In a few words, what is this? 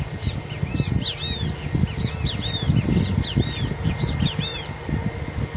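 bird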